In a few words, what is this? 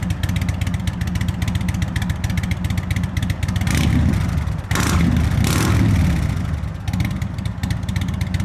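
motorcycle engine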